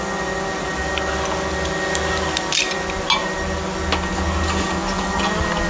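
Aluminium ladder and steel carabiner being handled, giving a few light metallic clinks, the two sharpest about two and a half seconds in and half a second apart, over a steady droning background.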